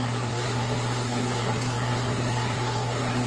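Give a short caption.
Steady low electric hum of aquarium pumps with water bubbling from the tank's air bubblers, and a few faint ticks.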